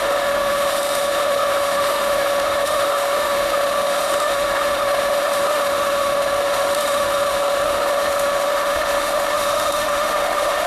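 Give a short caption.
Domestic sewing machine running at one steady speed while free-motion quilting through layered fabric, its motor giving an even whine.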